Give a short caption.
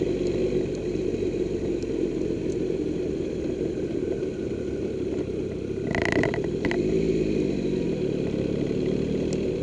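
Triumph Tiger 1200's three-cylinder engine running at low speed, its revs falling and rising several times.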